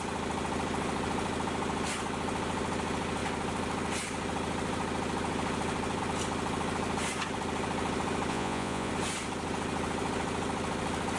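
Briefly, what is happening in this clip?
Diesel engine running steadily, driving the hydraulic pump of a concrete hollow block machine.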